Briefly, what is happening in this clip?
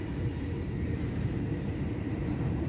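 CSX freight locomotive's multi-chime air horn sounding the grade-crossing pattern.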